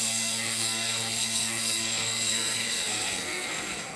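Hand-held angle grinder running and grinding: a steady whine with a hissing grind that fades and stops near the end.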